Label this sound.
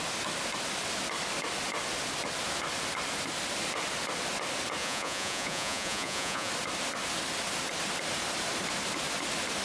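hammer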